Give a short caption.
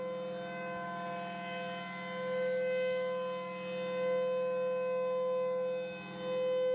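Federal Signal Thunderbolt 1000 rotating outdoor warning siren sounding a steady single-pitch tone during a test, its loudness swelling and fading as the horn turns.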